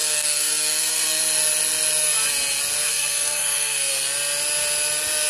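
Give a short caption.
Angle grinder running steadily as its disc cuts into the base of a large plastic plant pot.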